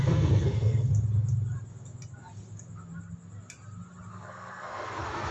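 A motor vehicle's engine passing by, fading out about one and a half seconds in, with another building up near the end. In the quiet between, a few light metallic clicks of engine parts being handled.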